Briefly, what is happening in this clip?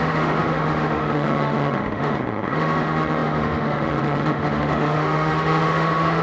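Yamaha FZ6 S2's inline-four engine running at a steady cruising speed under a dense rush of wind and road noise.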